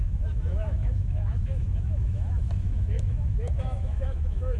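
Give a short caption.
Outdoor ambience at a baseball game.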